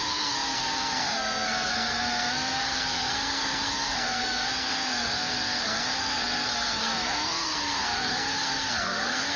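Brushless motors and propellers of a Geprc Cinelog 35 ducted 3.5-inch cinewhoop FPV drone whining loudly, heard from its onboard camera. The pitch rises and falls with the throttle, with a quick dip about nine seconds in.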